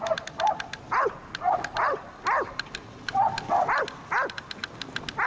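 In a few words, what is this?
dog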